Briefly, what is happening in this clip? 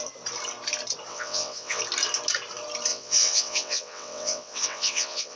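Electrolux Turbo 13 kg (LT13B) top-loading washing machine agitating during its rinse, on the heavy-soil agitation setting: water sloshing and churning round the tub, with the motor's hum pulsing on and off in an even rhythm with the agitator's strokes.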